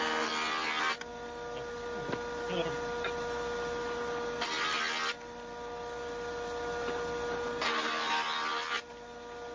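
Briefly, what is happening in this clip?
Jointer running with a steady hum, its cutterhead cutting a wood blank in three passes.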